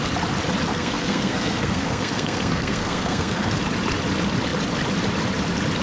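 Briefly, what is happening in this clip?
Mountain stream's waterfall pouring down a rock face: a steady, even rushing of falling water.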